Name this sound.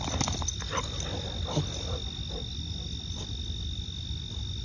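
dogs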